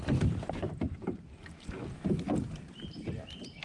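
A hooked warmouth sunfish splashing at the water's surface as it is reeled in and swung aboard a small boat, with irregular knocks and bumps against the hull.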